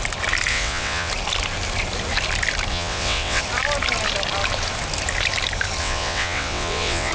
Ontario Place, Lake Shore Blvd W, Toronto, ON, Canada - Whispering ice
Big patches of ice floating on light waves, recorded on the pier of Ontario Place marina. Tascam DR05, EM172 mics